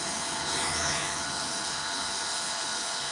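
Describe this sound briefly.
Wahl Magic Clip cordless hair clipper running with a steady motor hum while cutting hair on the side of the head.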